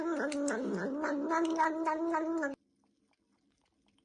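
Domestic cat giving one long, drawn-out yowl with a slightly wavering pitch, already going at the start and cutting off abruptly about two and a half seconds in; a faint low hum follows.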